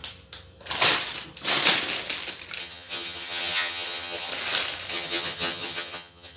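Plastic snack bag of shoestring potato sticks crinkling and rustling as the crisp sticks are shaken out and scattered over the trays. It starts about half a second in and eases off near the end.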